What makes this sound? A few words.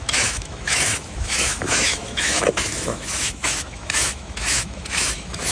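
rasp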